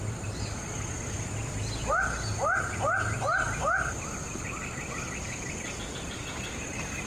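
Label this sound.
animal call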